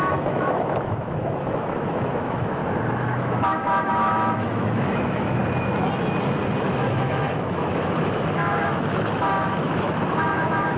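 Dense city street traffic noise with car horns honking several times, in short blasts a few seconds apart, the longest lasting about a second.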